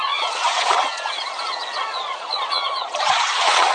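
Many birds calling and chattering over one another in quick, short chirps, with two louder bursts of rushing, splashing noise, one about a second in and one near the end.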